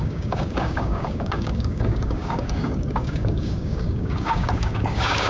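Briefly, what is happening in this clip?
Small knocks and clicks of a plastic kayak hull bumping and rubbing against a pontoon, over a low steady rumble of water noise.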